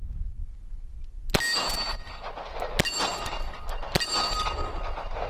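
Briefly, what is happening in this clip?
Three double-action shots from a Taurus 605 Poly Protector revolver.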